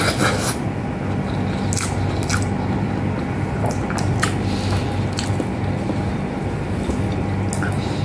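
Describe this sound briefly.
Close-up chewing and mouth sounds of a person eating beef and eggplant with rice, with scattered short smacks and clicks. A steady low hum runs underneath.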